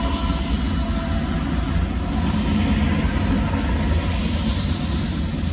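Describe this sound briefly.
Norfolk Southern double-stack intermodal train rolling past.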